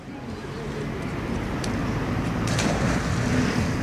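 Outdoor background noise fading in: a steady low hum with faint distant voices mixed in.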